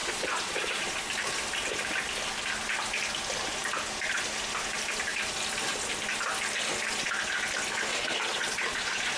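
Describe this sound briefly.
Hot oil sizzling and crackling as raw sweet potato slices are dropped in one at a time for deep-frying into chips.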